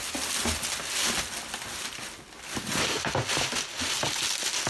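A shopping bag rustling and crinkling as shoes are pulled out of it, with a few knocks, the loudest a little past the middle.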